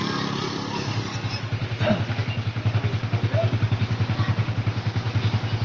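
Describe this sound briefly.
Small motorcycle engine running with a quick, even pulsing beat as a scooter comes along the lane.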